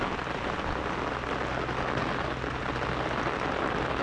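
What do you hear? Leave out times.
Steady rain falling: an even, continuous patter with no break.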